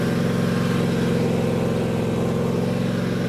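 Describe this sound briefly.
Kawasaki V-twin engine of a Husqvarna zero-turn mower running steadily.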